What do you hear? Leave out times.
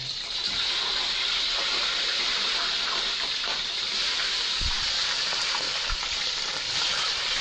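Chicken pieces frying in hot oil in a pan.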